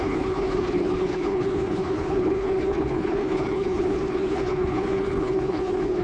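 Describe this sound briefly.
Racing car engines running at high revs around the circuit: a loud, steady engine drone with a faint whine slowly falling in pitch.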